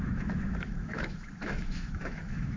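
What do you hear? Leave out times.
Small fish being unhooked by hand: scattered light clicks and taps of handling over a steady low rumble.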